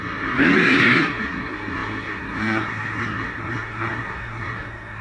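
Electric motor and rotor of a small radio-controlled model run up on the ground: it spools up sharply about half a second in, briefly loud, then keeps running with a steady hum that swells a little now and then. The owners suspect its battery is weak.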